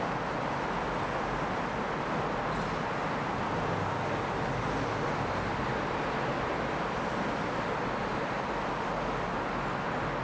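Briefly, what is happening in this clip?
Steady roar of an Airbus A350-941 jet airliner's engines on approach.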